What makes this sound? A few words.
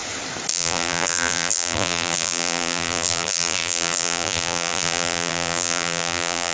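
stream, campfire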